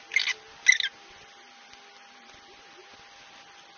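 Plastic packaging of an eyeliner pencil being worked at by hand, crinkling and squeaking in three short bursts within the first second, as it resists being opened. Then near silence with a faint steady hum.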